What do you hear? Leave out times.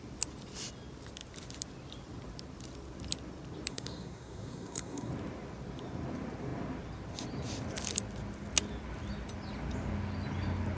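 Small, irregular metallic clicks and ticks of a wire pick working inside a dimple-lock cylinder.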